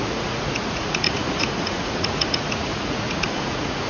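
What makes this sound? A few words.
insect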